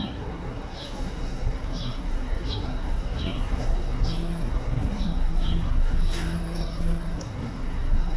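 A small bird chirping over and over, each call a short falling note, about one or two a second, over the steady low rumble of city street traffic.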